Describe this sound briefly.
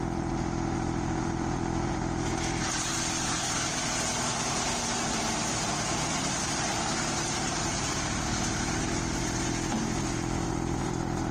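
Tractor-driven wood chipper running with a steady engine tone.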